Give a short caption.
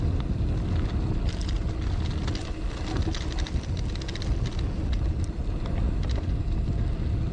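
Wind buffeting the microphone and Terravail Rutland 650b knobby tyres rolling fast over a dry dirt trail on a gravel-bike descent, with frequent small ticks and rattles from the bike and loose dirt.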